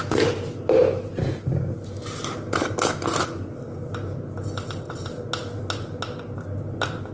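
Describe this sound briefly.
Kitchen utensils and containers handled while seasoning is added to a bowl of raw eggs.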